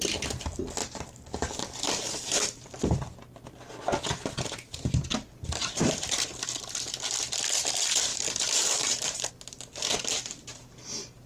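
Plastic wrapping of a sealed trading-card box and its pack being torn open and crumpled by hand: irregular crinkling and crackling with short tearing bursts, loudest about seven and a half to eight and a half seconds in.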